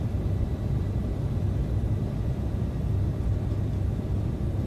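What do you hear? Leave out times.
Steady cabin noise of an Embraer E170 airliner on final approach: a low rumble from its GE CF34-8E turbofan engines and the rush of air around the fuselage, heard from inside the cabin, with a faint steady high whine.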